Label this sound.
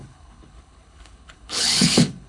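cordless drill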